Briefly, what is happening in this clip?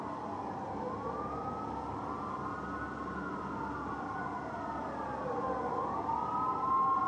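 Fire engine and ladder truck sirens wailing, two or more sirens overlapping as they rise and fall in pitch.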